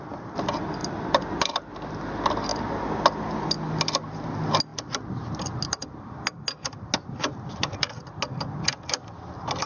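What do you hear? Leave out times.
Steel washers, nuts and bolts clinking and rattling, with an adjustable wrench knocking against them, as a homemade chainsaw milling attachment is bolted onto the chainsaw bar. The sharp clinks come irregularly, often in quick runs.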